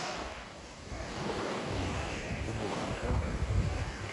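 Wind buffeting the microphone with a low rumble, over the wash of waves on a beach.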